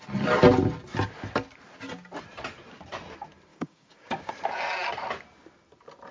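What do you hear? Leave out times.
Wooden boards knocked and shifted about on a miter-saw table.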